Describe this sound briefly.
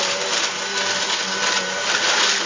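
A Vax Energise Pulse Pet 750 W bagless upright vacuum cleaner running steadily as it is pushed back and forth over carpet. Its motor note wavers a little as the machine moves.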